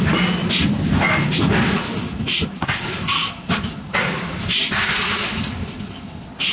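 Forging-shop din: a steady low machinery rumble with irregular sharp bangs and short bursts of hiss from the forging equipment.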